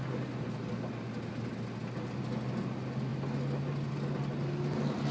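A vehicle engine running at a steady speed, a low even hum that holds throughout, with a haze of travel noise over it.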